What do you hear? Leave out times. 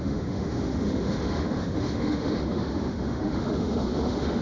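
Freight train of flatcars and boxcars rolling past at a grade crossing.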